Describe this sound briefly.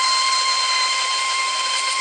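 Stick blender running in a stainless steel pot of liquid soap batter that is thickening toward trace: a steady motor whine.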